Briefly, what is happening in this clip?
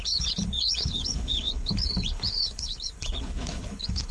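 Day-old chicks peeping: runs of short, high chirps that slide downward, coming thick and fast for much of the time, with soft knocks and rustling among them.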